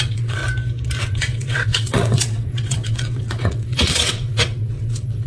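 Handheld crank can opener cutting around the lid of a tin can: a rapid run of small metallic clicks as the key is turned, with two louder clanks, about one and a half seconds in and again about three and a half seconds in.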